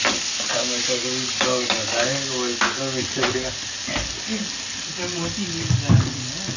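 Chopped tomato and browned onion masala sizzling in oil in a kadhai while a spatula stirs it, striking and scraping the pan in sharp clicks several times. The tomato is being fried down until brown.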